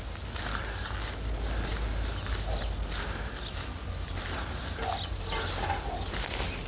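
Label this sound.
footsteps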